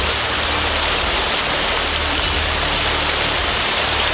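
Mountain stream pouring over a small rock ledge into a pool: a steady, even rush of water with a low rumble underneath.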